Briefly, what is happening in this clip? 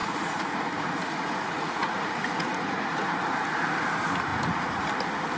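A bunch of racing bicycles passing close by: a steady whir of tyres on tarmac, with scattered light ticks.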